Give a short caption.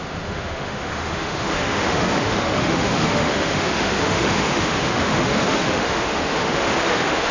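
Ocean surf recording.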